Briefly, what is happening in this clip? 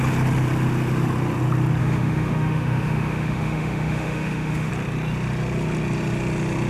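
The small engine of a 1960s Hydro-Mite mini jet boat running steadily under way, its pitch wavering slightly.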